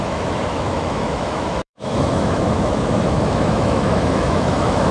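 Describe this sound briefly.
Atlantic surf breaking and washing up a sandy beach: a steady rushing wash of waves.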